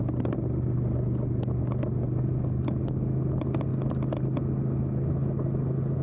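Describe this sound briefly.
Vehicle engine running steadily at low trail speed.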